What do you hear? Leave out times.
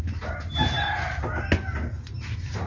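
Footsteps and scattered knocks over a steady low rumble while walking.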